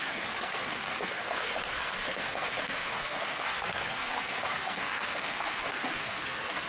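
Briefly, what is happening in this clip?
Shallow water running steadily over a stone moat floor, with many small splashes and drips as a Samoyed wades through it.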